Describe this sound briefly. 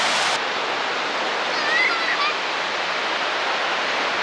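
Steady hiss of sea surf washing onto a beach, with a few faint short chirps now and then.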